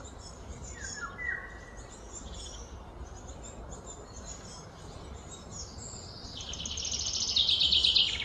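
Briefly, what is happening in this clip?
Outdoor ambience of birds calling.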